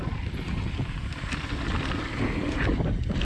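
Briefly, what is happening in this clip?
Mountain bike ridden fast down a dirt and gravel trail: the tyres rumble on the loose surface and wind rushes over the microphone. The bike knocks and rattles sharply over bumps many times.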